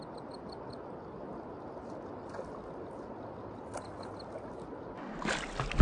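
Steady rush of flowing river water, with a faint run of quick high chirps near the start. Near the end, loud splashing and knocking on the water starts up.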